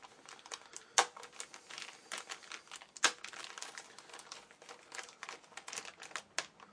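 Plastic sprue bag of a model kit crinkling and rustling as it is opened and handled, with two sharp clicks about a second and a half and three seconds in.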